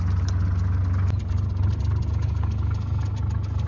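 Fishing boat's engine running steadily, a low even rumble with faint clicks and clatter over it.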